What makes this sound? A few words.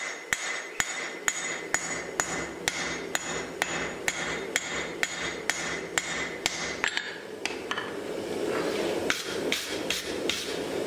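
hammer on anvil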